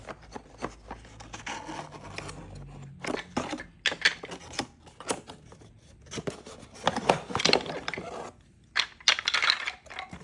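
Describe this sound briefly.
Wooden toy train track pieces clacking and knocking against each other as they are handled and lifted out of a cardboard box, with cardboard rustling and scraping.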